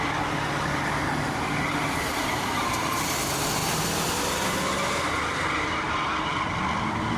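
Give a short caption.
Several car engines revving and running as cars circle and do donuts, their pitch rising and falling.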